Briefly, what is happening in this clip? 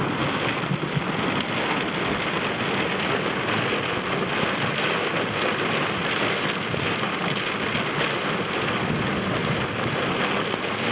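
Heavy thunderstorm rain pouring down in a steady, dense hiss.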